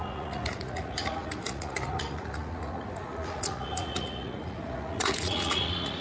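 Silicone spatula scraping and tapping against a glass bowl as thick melted white chocolate is scraped out: scattered light clicks and short scrapes, with one sharper knock about five seconds in, over a low steady hum.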